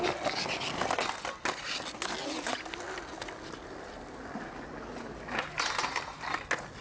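Skateboard wheels rolling hard over brick paving, with steady rough rumble and clicking over the joints. About five and a half seconds in come several sharp clacks as the board pops and hits a rail.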